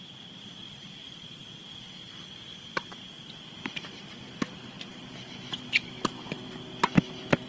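Sharp pops of a tennis ball struck by racquets and bouncing on a hard court during a rally, a handful starting about two and a half seconds in and coming faster and louder near the end. Under them is a steady high chirring of night insects.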